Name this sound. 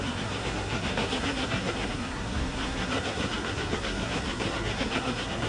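colored pencil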